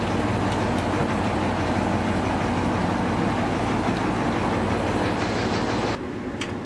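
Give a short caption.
Kromhout 3LSD marine engine of an old workboat running steadily, shortly after being started.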